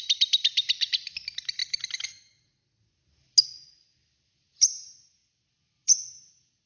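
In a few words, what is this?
lovebird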